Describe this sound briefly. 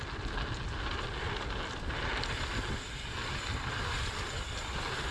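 Mountain bike riding fast down a packed-dirt trail: steady wind rush over the action camera's microphone with the rumble of the tyres rolling over the dirt.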